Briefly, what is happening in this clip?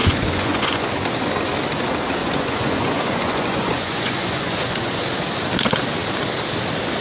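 Steady rushing of a mountain river.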